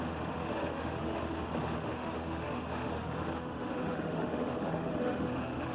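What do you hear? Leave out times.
1936 Case CC tractor's four-cylinder engine running steadily while driving at an even road speed, heard close up from the driver's seat beside its straight exhaust stack.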